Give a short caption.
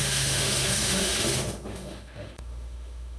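A couple of light knocks.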